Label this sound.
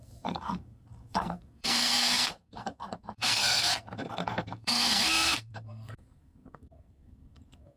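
cordless drill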